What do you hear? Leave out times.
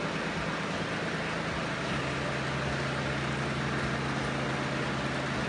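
Kubota compact tractor's diesel engine running steadily while its loader hydraulics drive the apple press.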